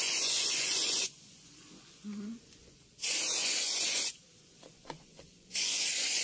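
Aerosol can of car AC cleaning foam spraying into the roof air-conditioning vents in three hissing bursts of about a second each, with short pauses between.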